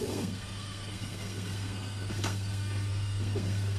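Low, steady electrical mains hum with faint hiss, and two faint short clicks, one just after the start and one about two and a half seconds in.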